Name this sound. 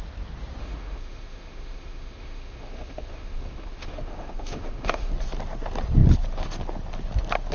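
footsteps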